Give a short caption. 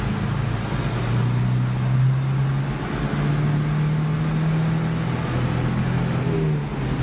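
Engine of a 1980s Toyota SR5 4x4 pickup heard from inside the cab, accelerating through the gears.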